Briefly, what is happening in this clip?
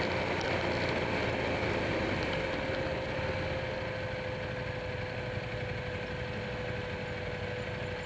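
Buell 1125R V-twin motorcycle running at town speed, heard through a bike-mounted camera together with wind and road noise.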